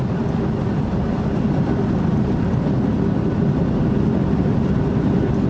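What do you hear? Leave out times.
Airbus A330-200 cabin noise on the ground after landing: a low rumble from the Rolls-Royce Trent 700 engines and the airframe, with a faint steady hum.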